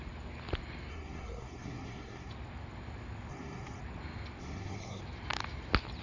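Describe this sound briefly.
Outdoor ambience with a steady, high insect drone, broken by scattered light clicks and taps.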